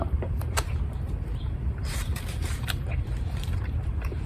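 Plastic fork scraping and clicking in a styrofoam takeout container as French toast is cut, with chewing, over a steady low rumble.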